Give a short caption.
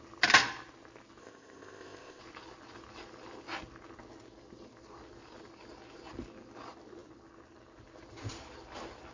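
Fish-sauce and sugar sauce boiling in a pan with a faint, steady bubbling.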